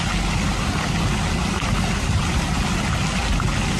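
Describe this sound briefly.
Lake fountain jets spraying and splashing down onto the water, a steady rushing hiss, over a constant low rumble.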